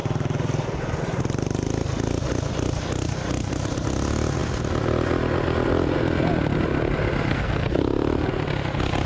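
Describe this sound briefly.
Minibike's modified 212 cc single-cylinder engine with an aftermarket exhaust pipe, running steadily under throttle while the bike is ridden on its back wheel in a wheelie. Wind rush on the microphone sits over the engine.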